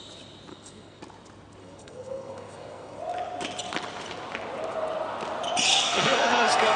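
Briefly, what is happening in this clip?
A tennis rally on a hard court: racket strikes and ball bounces at an irregular pace, with sneaker squeaks.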